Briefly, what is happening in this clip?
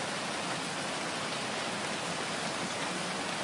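Steady rain, an even unbroken hiss with no thunder.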